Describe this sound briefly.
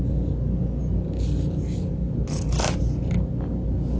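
Light handling sounds of fingers on an iPhone and its plastic screen-protector alignment frame.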